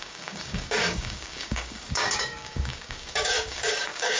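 Beaten egg frying in hot oil on a flat tawa griddle, sizzling, with several short scrapes and clicks of a metal spatula on the griddle.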